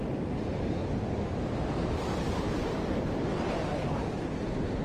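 Surf washing and breaking over shore rocks, with wind buffeting the microphone; the wash swells louder for a second or so about two seconds in.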